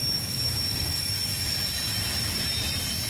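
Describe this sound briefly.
Double-stack intermodal freight cars rolling past on a sharp curve, with a steady low rumble of wheels on rail. Wheel flanges squeal against the rail in thin, steady high tones.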